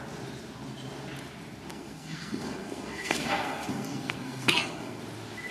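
Room noise of a small standing gathering: shuffling feet and clothing rustle on a hard floor, with a faint murmur and a sharp knock about four and a half seconds in.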